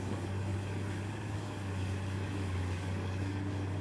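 Caterpillar 390D L hydraulic excavator's diesel engine running steadily while working, a low, even hum with no knocks or impacts.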